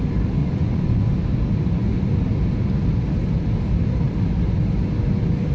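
Steady cabin noise inside an Airbus A320neo on approach: a low engine and airflow rumble with a faint steady hum above it.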